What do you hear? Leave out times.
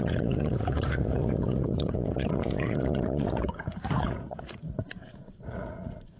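Water noise around a free diver's camera: a fainter steady underwater hiss.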